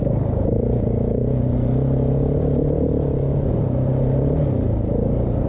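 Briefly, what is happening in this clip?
KTM 690 Enduro R's single-cylinder four-stroke engine, fitted with a Wings exhaust and large dB killer, running hard on and off the throttle, its pitch rising and falling continually.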